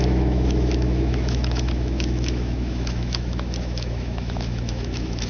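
Baitcasting reel being cranked to wind in the lure: faint irregular clicks and crackles over a steady low hum.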